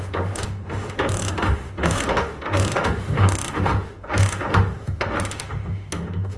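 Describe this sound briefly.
Rothenberger Uni Spanner, a ratchet radiator spanner, clicking as its ratchet is worked back and forth to screw a radiator valve tail into the radiator. A rapid run of clicks, a short pause.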